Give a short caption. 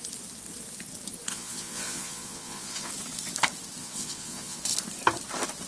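Wood fire crackling and hissing under a griddle of cooking tortillas: a steady sizzling hiss with scattered sharp pops.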